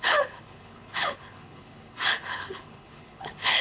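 A woman's voice making four short, breathy sounds without words, about a second apart, each falling in pitch.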